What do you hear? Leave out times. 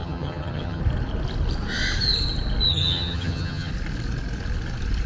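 Low, steady rumble of wind and rolling on the microphone of a camera carried on a moving bicycle.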